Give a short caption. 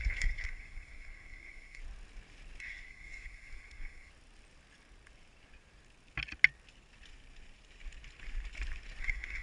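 Mountain bike ridden fast downhill on a dirt forest trail, heard from a camera worn by the rider: tyres rolling over dirt and roots and the bike rattling, over a low rumble of wind on the microphone.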